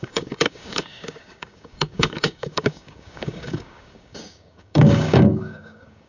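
A plastic hard-shell case being shut and latched: a run of sharp separate clicks and snaps as the lid closes and the front latches are pressed home, then a heavier bump about five seconds in.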